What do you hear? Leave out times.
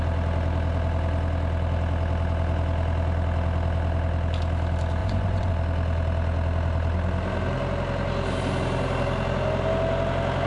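Komatsu PW110 wheeled excavator's diesel engine running steadily while the hydraulics press the outriggers and dozer blade down to lift the machine.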